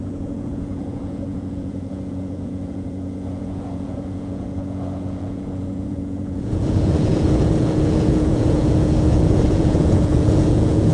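2000 Honda CB600F Hornet's inline-four engine running at a steady note under wind noise on the helmet microphone. About six and a half seconds in, the wind and engine get louder and the engine note rises a little.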